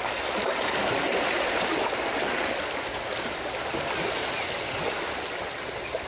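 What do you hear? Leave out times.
Sea water washing and gurgling among the big stones of a breakwater, swelling in three slow surges as small waves come in and drain back.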